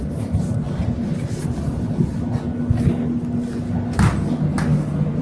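Convenience-store room tone: a steady hum from the refrigerated drink cases, with a few handling knocks and clicks, the sharpest about three and four seconds in.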